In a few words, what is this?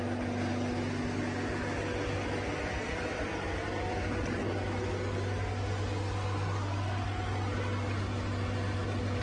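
engine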